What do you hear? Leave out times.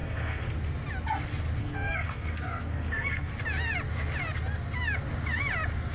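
Newborn pug puppies squeaking and whimpering as they nurse.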